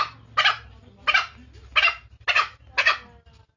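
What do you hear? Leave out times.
Green junglefowl lure call.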